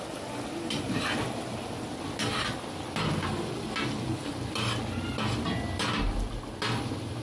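Mutton chops masala sizzling in oil on a tawa while a spatula stirs and scrapes it across the griddle, about eight sharp scraping strokes spaced under a second apart over the steady sizzle.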